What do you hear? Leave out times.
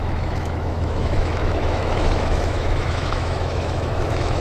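Piston-engined propeller aircraft running steadily.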